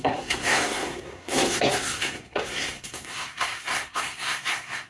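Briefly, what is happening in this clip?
Wooden spatulas scraping and knocking on a nonstick frying pan as a flatbread is pressed and turned, in a quick string of short strokes.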